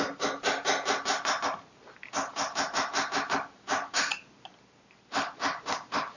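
A mallet tapping lightly on a punch against the locking tab of a Vespa PX engine's primary drive nut, knocking the tab back so the nut can be undone. The taps come in four quick runs, about seven a second.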